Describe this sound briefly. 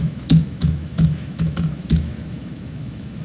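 Typing on a computer keyboard.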